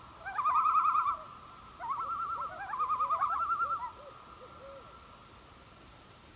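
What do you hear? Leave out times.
Common loon tremolo calls: quavering, laughing phrases in three bouts.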